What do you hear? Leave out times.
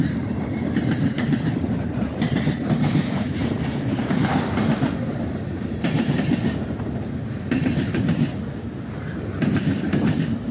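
Freight train cars rolling past close by.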